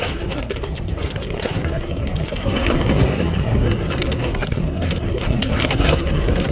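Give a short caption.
Mountain bike rattling and clattering over a rough stone and gravel track at speed, with a dense run of small knocks and crunches from the tyres and frame on the rocks, heard through a GoPro HD camera on the rider.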